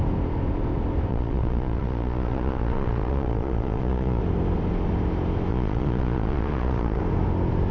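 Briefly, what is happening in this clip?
Motorbike engine running under way, its pitch shifting up and down a few times with the throttle, over a steady low rumble of wind on the microphone.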